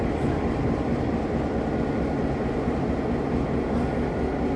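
Railway turntable rotating under its 25-horsepower electric drive motor with a diesel-electric locomotive aboard: a steady low mechanical rumble with faint thin whining tones above it.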